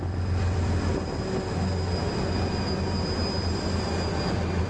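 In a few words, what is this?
freight train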